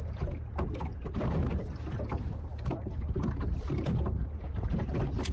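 Small fishing boat's engine running steadily, heard under wind buffeting the microphone, with frequent irregular knocks.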